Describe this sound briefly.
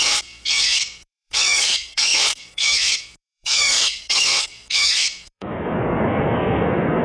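Gulls calling.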